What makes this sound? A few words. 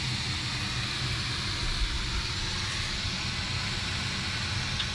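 camping stove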